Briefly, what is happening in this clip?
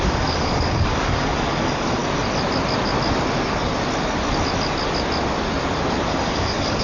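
Steady outdoor background noise of traffic and the rail yard.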